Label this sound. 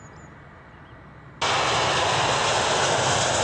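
jet airliner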